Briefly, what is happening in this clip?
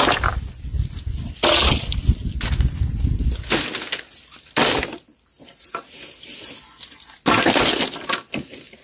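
Dry bamboo poles and split bamboo slats knocking and cracking as an old bamboo-and-thatch hut is pulled apart.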